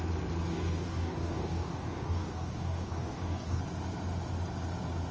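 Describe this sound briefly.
Kubota DC-95 rice combine harvester running under load as it cuts and threshes: a steady, loud diesel engine drone with the whirring of the header and threshing machinery.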